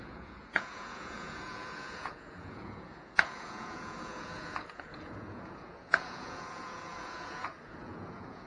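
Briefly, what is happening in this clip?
Hot-water extraction carpet wand worked in repeated strokes, about eight in all.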